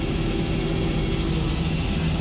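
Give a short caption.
Helicopter engine and rotors running in steady flight, heard from inside the cabin as a loud, even drone with a constant low hum.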